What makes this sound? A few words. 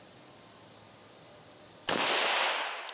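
rifle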